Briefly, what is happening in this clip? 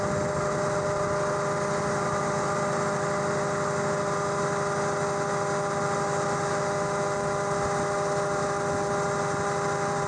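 A Scania R420 truck's inline-six diesel running with the PTO-driven hydraulics working the JOAB hooklift arm, a steady whine over the engine.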